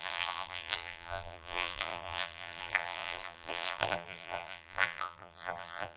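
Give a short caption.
Hands squishing and kneading slime, with a steady wet crackling and many irregular small clicks as the plastic cosmetic tubes and bottles mixed into it are pressed together.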